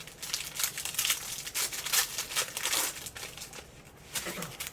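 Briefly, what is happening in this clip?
Foil trading-card pack wrapper crinkling and tearing as it is ripped open.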